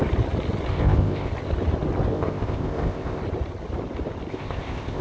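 Wind buffeting the microphone over the rumble and rattle of bicycle tyres rolling fast on a gravel road downhill.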